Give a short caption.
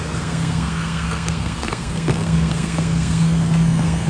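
A steady low engine hum, holding one pitch, over a continuous hiss of street noise.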